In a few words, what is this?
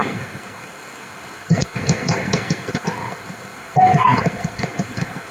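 computer clicks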